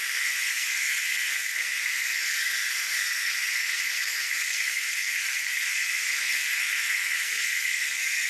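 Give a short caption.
Ninja Foodi pressure cooker venting through its pressure-release valve during a quick release: a loud, steady hiss of escaping steam that starts suddenly as the valve is turned to vent, the cooker letting off its built-up pressure after cooking.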